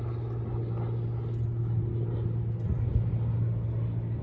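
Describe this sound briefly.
A car in motion heard from inside the cabin.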